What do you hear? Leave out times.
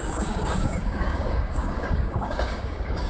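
Container freight train's wagons rolling past on the rails and pulling away.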